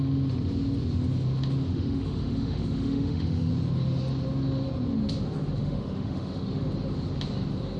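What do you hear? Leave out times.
Bus engine heard from inside the moving bus.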